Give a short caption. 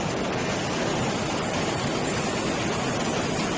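Double Z bucket elevator with plastic buckets running.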